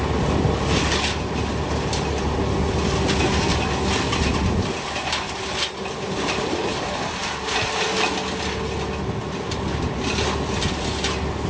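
Bandit Model 250 wood chipper running steadily, with repeated crunching spells as fed branches are chewed up and blown out as chips.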